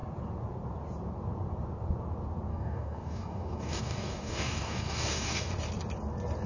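Steady low outdoor background rumble. A little past halfway comes a hissing rush lasting under two seconds.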